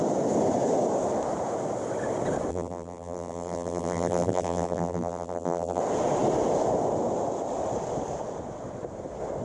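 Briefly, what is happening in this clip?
Surf breaking on a sandy beach.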